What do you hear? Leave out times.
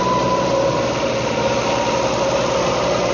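Old Fiat 640 tractor's diesel engine running steadily, driving a wheat thresher as it threshes wheat. A loud, even machine drone with a steady whine.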